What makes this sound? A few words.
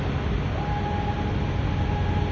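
ship engine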